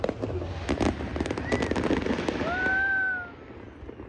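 Aerial fireworks bursting and crackling in quick succession, with a dense rumble of overlapping bangs and crowd voices. The volley thins out about three and a half seconds in.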